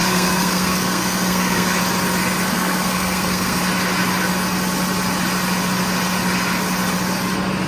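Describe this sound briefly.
A circular sawmill running: the power unit and big circular head saw turn over with a steady, constant hum.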